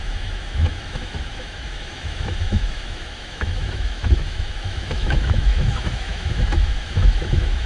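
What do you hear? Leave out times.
Whitewater rapids rushing and churning around an inflatable raft as it runs through them: a steady hiss of white water with irregular low rumbles and a few sharp knocks.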